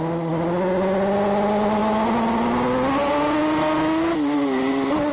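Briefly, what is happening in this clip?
Super buggy's engine racing on dirt, heard close from on board.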